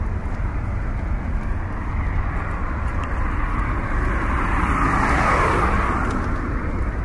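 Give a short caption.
Road traffic.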